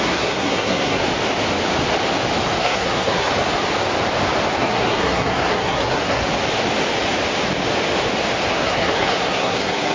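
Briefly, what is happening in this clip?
Steady rush of a large waterfall close by, its spray-laden air also buffeting the microphone.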